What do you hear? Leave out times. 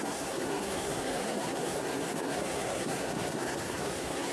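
Shallow rocky stream rushing steadily over stones and a small riffle.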